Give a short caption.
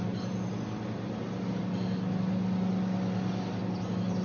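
Long, steady breaths blown into a smouldering ash-saturated paper-napkin tinder bundle, several drawn-out blows that fan the coal up to flame, over a steady low hum.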